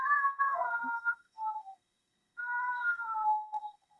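A cat meowing several times: short calls and one long meow that falls in pitch near the end.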